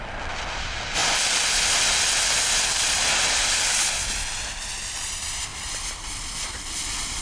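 Nico Bengal flares (coloured Bengal fire sticks) hissing and fizzing as they are lit and spray sparks. The steady hiss gets louder about half a second in and swells again near the end.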